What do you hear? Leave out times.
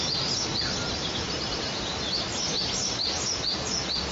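Small songbirds singing in woodland.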